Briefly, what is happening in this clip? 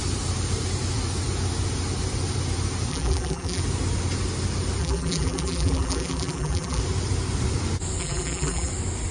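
Paint spray booth's air system running with a steady, loud hum, its fans moving air during the purge cycle that comes before the bake.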